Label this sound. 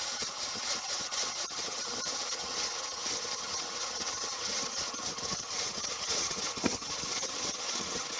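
welder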